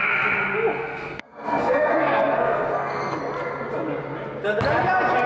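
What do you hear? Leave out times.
A basketball being dribbled on a gym floor, with voices echoing in the hall.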